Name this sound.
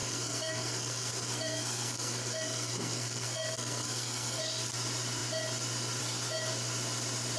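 patient monitor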